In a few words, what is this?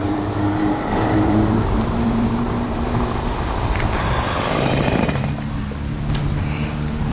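chainsaw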